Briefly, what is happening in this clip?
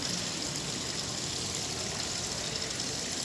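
Small decorative waterfall in a nativity scene, trickling and splashing steadily into its pool.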